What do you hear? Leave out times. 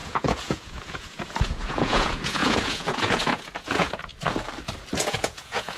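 Irregular footsteps crunching over snow and dry leaf litter, close to the microphone.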